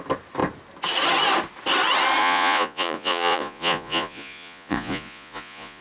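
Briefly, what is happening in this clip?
Irregular bursts of scraping, rubbing and knocking.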